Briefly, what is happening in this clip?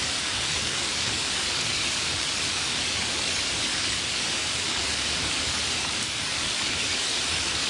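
Steady heavy rain falling: an even, unbroken hiss.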